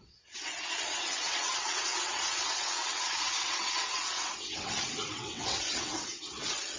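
Water running, a steady rushing hiss that starts about half a second in and cuts off suddenly near the end.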